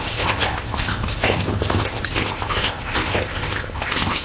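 A dog chewing raw chicken leg quarters: irregular wet crunching with sharp cracks.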